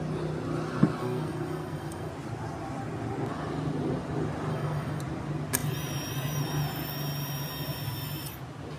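A motorcycle electric starter motor wired straight to a small motorcycle battery spins up with a high whine for about three seconds, starting and stopping abruptly as the wire is touched on and taken off the terminal. A steady low hum runs underneath, with a sharp click about a second in.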